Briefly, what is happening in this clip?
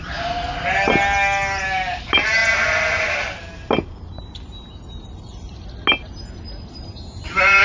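Animal bleating: about five long, wavering calls, the last two close together, with a few sharp clicks between them.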